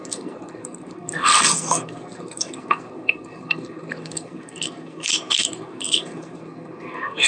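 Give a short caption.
Boiled crawfish being eaten close to the microphone: shells cracking and chewing, scattered small clicks, and three louder short noisy bursts, the first the loudest.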